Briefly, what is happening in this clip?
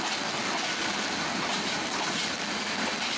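Bangladesh Railway Intercity express coaches rolling past at speed, with a steady rumble and rush of rail noise.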